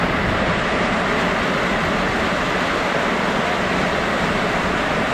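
Heavy rain pouring down in a steady, even hiss.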